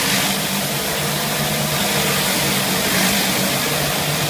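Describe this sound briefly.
Hot-water pressure washer running steadily: a constant engine hum under the hiss of water jetting from a Viper surface cleaner's spinning spray bar onto tile.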